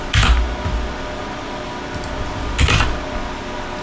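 Computer keyboard keystrokes: a few separate key presses rather than steady typing, the loudest about a third of a second in and another near three seconds.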